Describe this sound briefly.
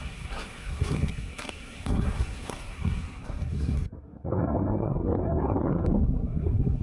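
Handling noise from a handheld camera carried over dry gravel: irregular knocks and thumps, likely footsteps, over a hiss of wind on the microphone.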